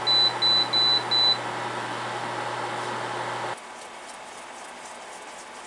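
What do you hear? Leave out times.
Induction cooktop's touch controls beeping as they are pressed: six short high beeps.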